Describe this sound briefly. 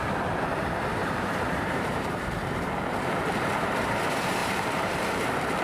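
Steady road and wind noise of a car driving at speed, heard from inside the cabin.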